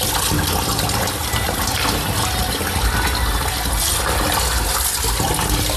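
Tap water running steadily into a stainless steel sink and bowl, splashing over raw mutton pieces as they are rinsed by hand.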